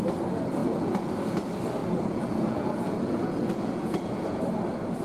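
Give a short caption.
Passenger coaches of the Mohanganj Express intercity train rolling steadily past close by: a continuous rumble of wheels on rail with scattered clicks as wheels cross the rail joints.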